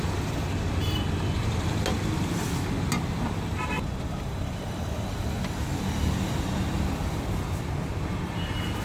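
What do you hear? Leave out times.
Steady road traffic rumble, with a few sharp metallic clinks from serving spoons and ladles knocking against steel cooking pots.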